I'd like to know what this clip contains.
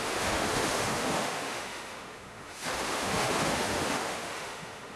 Waves recorded using Zoom H6